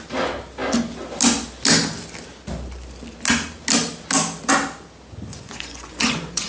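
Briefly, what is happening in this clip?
Slime being pressed, stretched and torn by hand, making sticky crackling and crinkling sounds.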